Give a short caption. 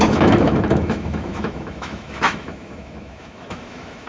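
Handling noise from a camera being picked up and repositioned by hand.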